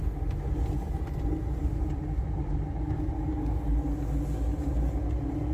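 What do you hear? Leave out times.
A 1985 VAZ-2107 Lada's 1.5-litre four-cylinder engine running, heard from inside the cabin as the car sets off and drives slowly.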